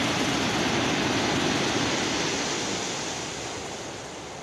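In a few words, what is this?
ocean waves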